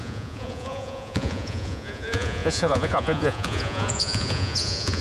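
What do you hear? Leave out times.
A basketball being dribbled on a hardwood court, with high sneaker squeaks and players' voices, in a large, near-empty arena.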